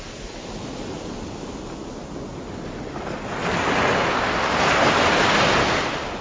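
Small waves washing up over wet sand at the shoreline, a steady wash that swells twice in the second half, then fades out at the end.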